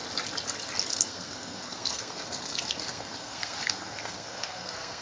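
Thin stream of water pouring and splashing into a full pot of stewed cabbage, tapering off about a second in, followed by a few faint drips.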